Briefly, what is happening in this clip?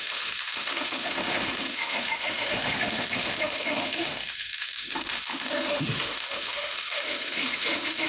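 Dosa batter sizzling on a hot iron tawa: a steady, crackling hiss as the dosa cooks and crisps.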